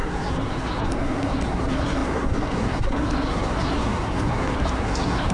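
Footsteps of a person walking on paving stones, with wind rumbling on the microphone and two louder steps about halfway through.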